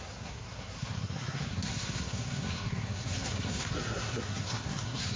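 Outdoor background: a low steady rumble that grows louder about a second in, with faint short calls or distant voices in the second half.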